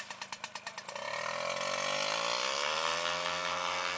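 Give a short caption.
MZ250 two-stroke single-cylinder paramotor engine running with a fast, even firing beat.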